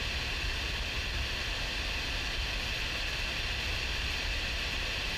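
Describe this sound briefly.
River water spilling at high flow over a diversion dam's spillway into churning whitewater below: a steady, even rush of falling water with a low rumble underneath.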